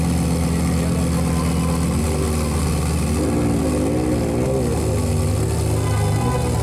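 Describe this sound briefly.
Ferrari 458 Speciale's naturally aspirated V8 idling steadily.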